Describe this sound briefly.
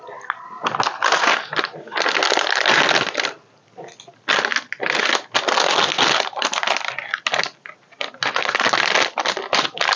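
Plastic snack packet crinkling and rustling in irregular bursts as it is handled and opened.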